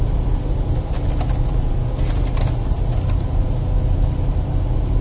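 Steady low rumble of shipboard machinery and ventilation in a cargo control room, with a faint constant hum above it.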